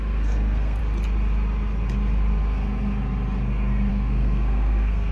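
A steady low mechanical drone, like a running motor or engine, continuing unchanged throughout, with a few faint clicks from fabric being handled at the sewing machine.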